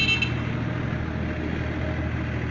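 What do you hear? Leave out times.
Auto-rickshaw's small engine idling steadily.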